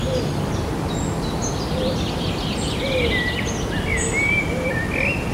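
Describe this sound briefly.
Small birds chirping and calling over a steady background hiss.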